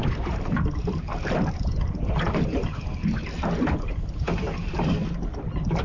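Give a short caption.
Lake water slapping against the hull of a small fishing boat, heard as irregular knocks over a steady rumble of wind on the microphone.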